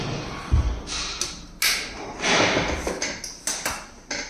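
Handling noise from a bi-LED fog lamp projector being set up and switched on: a string of sharp taps and clicks, several close together between about one and a half and four seconds in, with a low thump under a second in and brief rustles between them.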